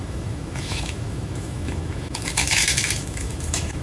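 Thin plastic sticker sheets being handled, with a short burst of crisp crinkling and rustling a little over two seconds in and a small rustle near the end.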